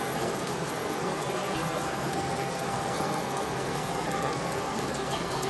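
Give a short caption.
A steady mechanical hum with faint steady tones under the murmur of a busy exhibition hall.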